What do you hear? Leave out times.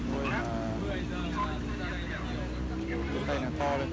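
Low rumble of street traffic.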